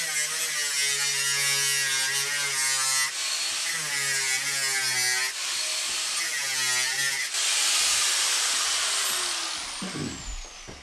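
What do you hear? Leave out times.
Makita angle grinder with a grinding disc cutting along the thin sheet-metal casing of an old electric oven; the motor's pitch dips and recovers again and again as the disc bites.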